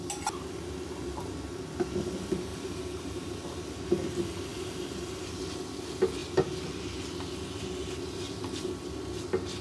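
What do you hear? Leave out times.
Ginger being grated on a metal hand grater over a frying pan.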